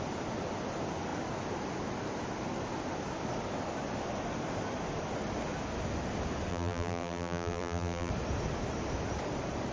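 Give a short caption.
Mountain river rushing over boulders and rapids: a steady, unbroken roar of water.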